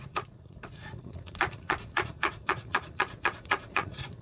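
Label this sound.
knife chopping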